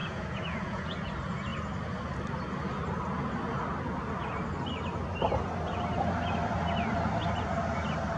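Steady low background rumble, with short high bird chirps that slide down in pitch, repeated in small groups throughout. A faint steady tone comes in about five and a half seconds in.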